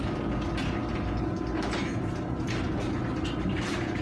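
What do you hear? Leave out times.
Sectional garage door opening under its electric opener: a steady motor hum.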